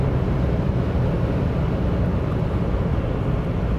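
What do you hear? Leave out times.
Inside the cabin of a 2018 Mitsubishi Space Star 1.2 held at its top speed of about 180 km/h, its three-cylinder engine drones steadily near 6,000 rpm over wind and wet-road tyre noise.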